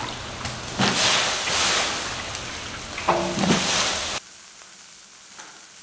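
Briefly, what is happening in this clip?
Fresh green beans sizzling loudly in a very hot wok as they are tossed in and stirred, the hiss swelling and easing.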